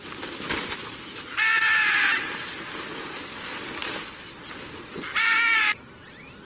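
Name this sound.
bird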